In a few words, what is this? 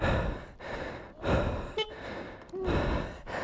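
breathing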